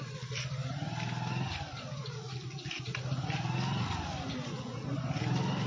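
A motor vehicle's engine running at low speed, its pitch rising and falling twice as it speeds up and eases off.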